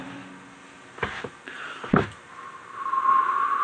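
A person blowing across a bowl of hot microwaved energy drink to cool it: a soft breathy blow that builds in the second half and steadies near the end. A single sharp knock comes about two seconds in.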